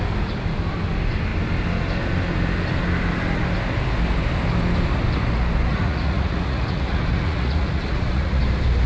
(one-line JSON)
{"title": "Nuzhong Rd., Yilan City - Traffic Sound", "date": "2014-07-27 09:42:00", "description": "In front of the convenience store, Traffic Sound, At the roadside\nSony PCM D50+ Soundman OKM II", "latitude": "24.75", "longitude": "121.76", "altitude": "10", "timezone": "Asia/Taipei"}